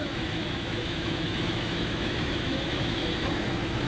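Steady running noise of stone-cutting workshop machinery: an even low hum with a hiss above it.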